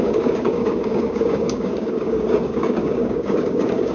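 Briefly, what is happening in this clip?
Petrol lawn mower being pushed with its engine off, its wheels rolling over the ground with a steady rattle.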